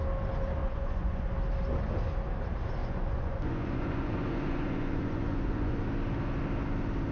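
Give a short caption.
Non-AC coach bus driving at speed, heard from inside: steady engine and road noise.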